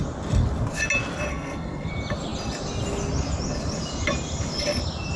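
A few light metallic clinks as the axle shaft, its new bearing and retainer ring are handled on a steel bench, the sharpest about half a second in and another near the end, over a faint steady outdoor background.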